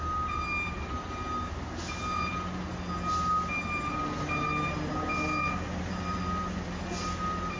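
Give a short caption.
Peterbilt automated side-loader garbage truck running.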